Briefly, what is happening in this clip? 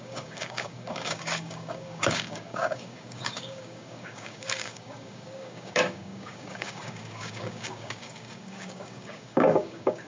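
A thin metal blade scraping and prying old wax out of a wooden jataí hive box, with scattered clicks and scrapes and a few sharper knocks against the wood. The wax is being loosened and collected for reuse.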